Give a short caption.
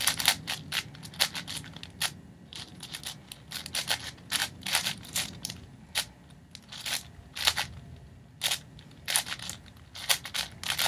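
Plastic 6x6 speed cube being turned fast by hand, its layers clacking in rapid bursts of clicks.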